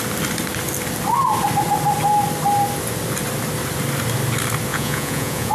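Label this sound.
bird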